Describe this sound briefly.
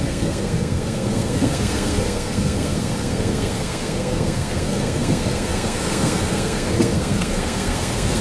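Heavy rain beating on a moving car's windshield and roof, over a steady low rumble from the car and its tyres on the wet road.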